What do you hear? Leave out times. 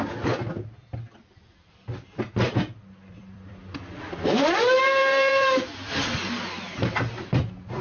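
Corded electric drill run in short bursts, drilling into a circular saw's metal base plate.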